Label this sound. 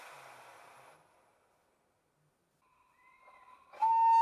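steam whistle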